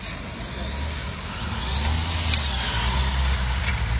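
Police motorcycles riding past at the head of a motorcade, with a faint whine that rises and falls in the middle, over a steady low rumble.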